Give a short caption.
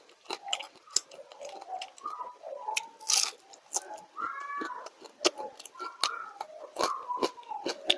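Close-miked chewing of crisp fried food.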